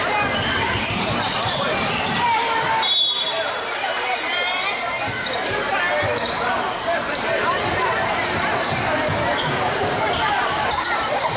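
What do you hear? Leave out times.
A basketball being dribbled on a hardwood gym floor, with spectators talking over it and the echo of a large hall.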